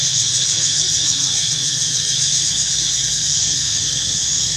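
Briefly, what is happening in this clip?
Cicadas buzzing in a steady, high, fast-pulsing drone, with a steady low hum underneath.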